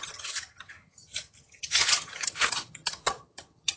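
A foil trading-card pack wrapper crinkles as it is pulled away. A scatter of faint light clicks and slides follows as the cards inside are handled.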